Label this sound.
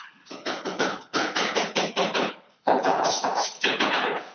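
knocking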